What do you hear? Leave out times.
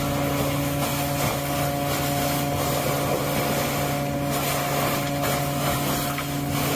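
Vac-Tron vacuum excavator running steadily, its suction hose drawing water and mud out of a catch basin: a loud, constant rush with a steady machine hum under it.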